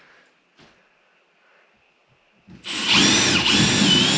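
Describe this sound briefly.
Power drill turning a large hole saw into a pine board wall, cutting a round hole.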